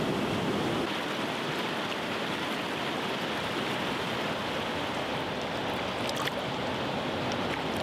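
River water rushing steadily, close to the microphone, with a few faint ticks in it; it cuts off suddenly near the end.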